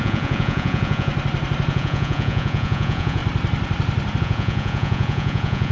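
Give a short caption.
Woodland Mills HM130MAX band sawmill running steadily, its gas engine driving the band blade through a log.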